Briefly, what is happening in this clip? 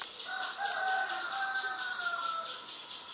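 A steady, high-pitched insect chorus that pulses rapidly, with birds calling over it several times.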